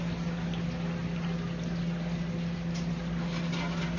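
Steady low mechanical hum and rush of commercial kitchen equipment, with a few light taps about three seconds in as the fried dumplings are set into a ceramic dish.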